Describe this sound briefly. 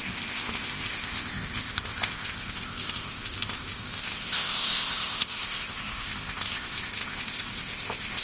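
Food sizzling on a propane flat-top griddle: shredded hash browns frying while a metal spatula scrapes and turns them a few times.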